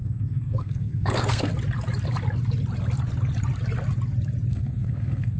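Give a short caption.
Shallow muddy rice-field water sloshing and splashing in several short bursts as bare hands grope through it for freshwater clams, over a steady low rumble.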